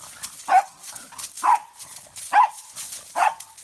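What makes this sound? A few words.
dog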